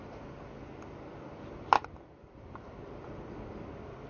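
A single sharp click about two seconds in, as a flathead screwdriver works at the oil filter housing cap to prise out the old O-ring, over a steady low background hiss.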